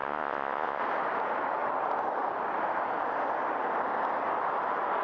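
Loud, steady rush of wind buffeting the microphone of an electric unicycle rider moving into a strong wind.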